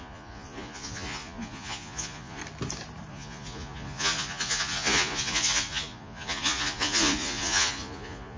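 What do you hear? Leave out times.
Clear plastic packaging crinkling and crackling as it is handled and opened, an irregular run of sharp clicks.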